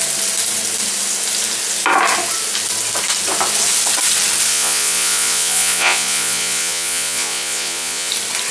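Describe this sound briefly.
Chopped onions hitting hot oil with mustard and cumin seeds in a nonstick frying pan and sizzling steadily, the sizzle starting suddenly. A wooden spatula stirs and scrapes them around the pan with a few short knocks.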